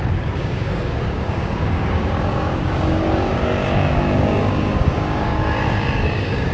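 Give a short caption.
Airbus A320 jet engines running with a steady rumble and a thin whine as the airliner rolls slowly along the runway, mixed with road traffic.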